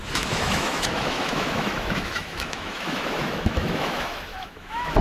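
Small waves washing onto a lake's gravel shore, with wind on the microphone. The wind buffeting turns loud and low near the end.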